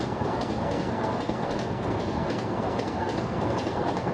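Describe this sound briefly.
WAP-4E electric locomotive's horn sounding on the approach: a brief higher two-note toot.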